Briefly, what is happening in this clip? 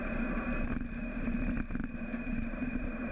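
Electric bike ridden fast at about 50 km/h in Turbo assist: a steady rush of wind and tyre noise with a steady whine from the Bosch mid-drive motor.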